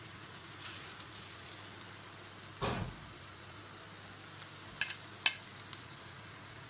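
Cooked sweet rice being tipped and scraped from a steel bowl into a pan on the stove, over a faint steady hiss. A soft thud of rice landing comes about two and a half seconds in, and two sharp metal clinks of the spoon against the bowl or pan come a little past halfway.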